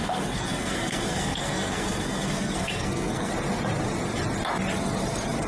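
Oil sizzling steadily in a shallow frying pan around veg roll tikkis, with a few light taps and clicks of a wooden spatula as the tikkis are lifted out; the sharpest knock comes about two-thirds of the way in.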